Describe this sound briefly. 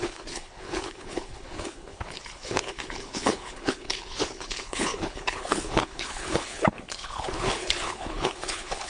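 Close-miked biting and chewing of shaved ice: a dense, irregular run of crunches as mouthfuls of the ice break between the teeth.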